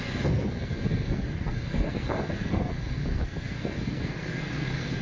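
Motorcycle engine running steadily while riding over loose sand.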